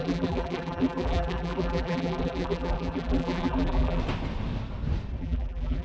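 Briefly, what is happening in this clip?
Mangala Lakshadweep Express running at speed over the Mandovi river bridge, heard from on board: loud, steady noise of coach wheels on the rails.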